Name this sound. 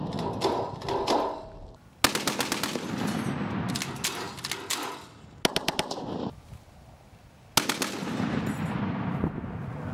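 machine gun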